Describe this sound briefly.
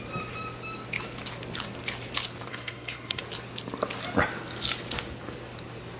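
Capuchin monkey chewing and biting raw red bell pepper, with scattered wet crunches and clicks.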